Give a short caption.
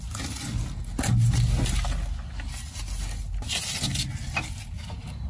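Gloved hands working the plastic electrical connector of an ABS wheel-speed sensor.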